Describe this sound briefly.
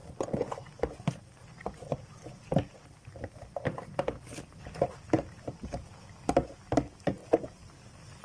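Wooden spatula stirring chopped banana blossom into thick, simmering coconut-milk curry in a pan.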